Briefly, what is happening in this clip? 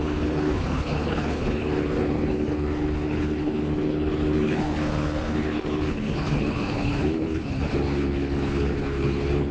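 Honda 160 cc single-cylinder motorcycle engine running under way.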